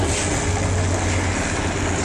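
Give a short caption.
Eggplant and chili sambal sizzling in oil in a wok over a wood fire, with a metal spatula scraping and knocking against the pan a couple of times as it is stir-fried.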